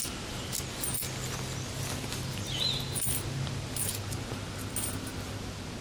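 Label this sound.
ambience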